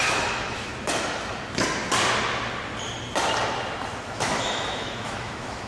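Badminton rally: rackets hitting the shuttlecock in sharp cracks, about seven or eight of them, roughly once a second, each echoing in a large hall.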